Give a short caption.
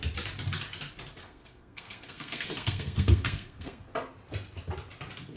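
A black Shiba Inu's claws clicking and scrabbling on a wooden floor in quick runs, with soft thuds of paws, as the dog dashes about.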